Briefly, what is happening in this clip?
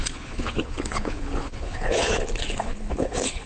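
Close-miked wet chewing and slurping of youtiao (fried dough sticks) soaked in soy milk, with many small sticky mouth clicks and a few longer wet slurps.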